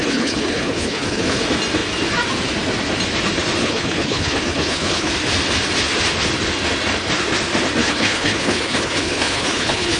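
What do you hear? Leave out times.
Canadian Pacific coke train's tall open-top hopper cars rolling past at steady speed, their wheels making a continuous rumble with clickety-clack over the rail joints.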